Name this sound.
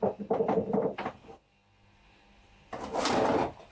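cupboard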